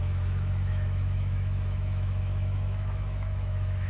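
A steady low mechanical hum, like a motor running, with a faint thin tone above it.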